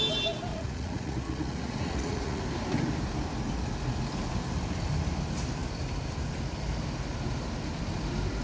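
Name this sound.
tractor engine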